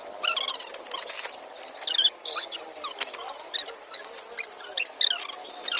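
Dry palm fronds and a woven plastic sack rustling and crackling as they are handled, loudest a little past the middle. Short high squeaky chirps come and go throughout.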